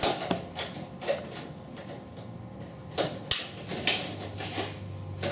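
Handling sounds of a vinyl siding panel being marked and lifted on a saw table: scattered light clicks and taps, with one sharper click a little past the middle.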